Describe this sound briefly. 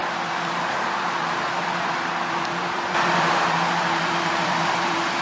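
Krone BiG X 530 self-propelled forage harvester chopping maize, its engine running steadily under a dense hiss of chopped crop blowing from the spout, with tractor engines working alongside.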